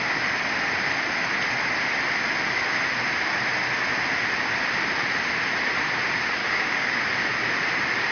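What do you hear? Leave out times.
Mountain waterfall cascading down a steep rock face into a rocky stream: a steady, unbroken rush of falling water.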